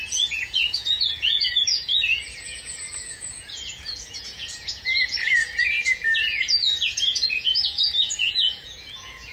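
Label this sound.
bird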